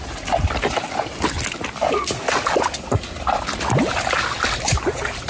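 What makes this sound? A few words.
water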